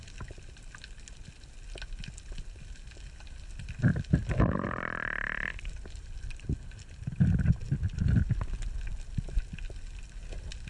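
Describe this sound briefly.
Underwater reef ambience picked up by a camera beneath the surface: a steady fine crackling over low rushing water, with a few louder gurgling surges of water and bubbles.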